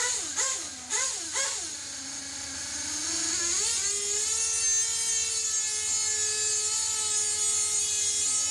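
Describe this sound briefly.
High-pitched whine of radio-controlled racing cars' small motors.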